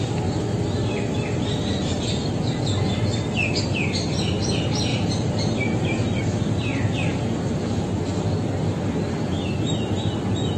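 Outdoor ambience: a steady low background noise with birds chirping in quick series of short, often downward-sweeping notes, busiest in the first half and again briefly about nine and a half seconds in.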